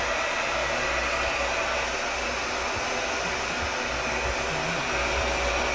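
Steady hiss of television static, the 'snow' of a screen with no signal, over a low rumble.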